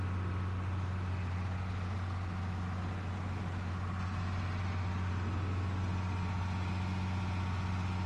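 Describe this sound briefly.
Open-station farm tractor engine running steadily, heard from the driver's seat.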